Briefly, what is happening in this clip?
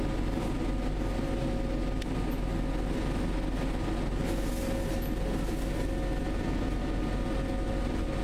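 Bombardier Flexity tram running, heard from inside the passenger cabin: a steady rumble of wheels and drive with several steady hum tones over it.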